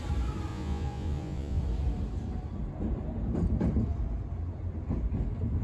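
Trains moving through a station: a Sanyo Electric Railway commuter train rolling along the platform, then a JR Hamakaze limited express, a KiHa 189 series diesel railcar set, running past. Steady rumble throughout, with a quick run of wheel clacks over rail joints about three and a half seconds in.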